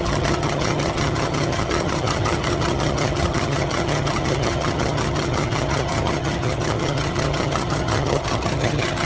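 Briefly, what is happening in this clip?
TG75C crawler bulldozer's diesel engine running steadily just after its first start following winter.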